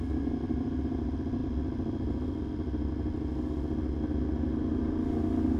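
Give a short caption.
Yamaha R1 sport bike's inline-four engine running at a steady cruising pace, its pitch holding nearly level.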